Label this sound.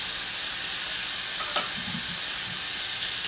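faucet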